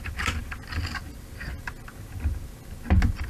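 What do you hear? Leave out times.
Scattered, irregular keystrokes and clacks on a GammaKay LK67 mechanical keyboard fitted with Feker Panda switches.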